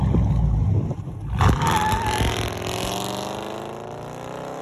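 Dodge Durango SUV's engine and exhaust running loud and low. About one and a half seconds in comes a sharp knock and a brief wavering squeal. Then the engine note climbs steadily as the SUV accelerates away, growing slightly fainter.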